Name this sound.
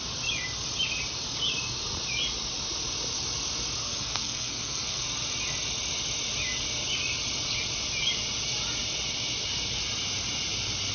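insects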